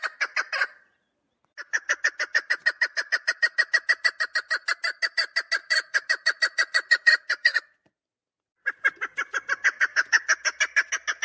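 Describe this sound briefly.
Three-year-old chukar partridge calling.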